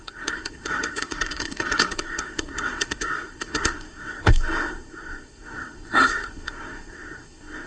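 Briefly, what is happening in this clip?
Paintball fire.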